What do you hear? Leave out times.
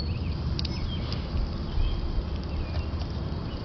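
Small birds at a backyard feeder, chirping faintly in short scattered calls, with a few light clicks over a steady low rumble.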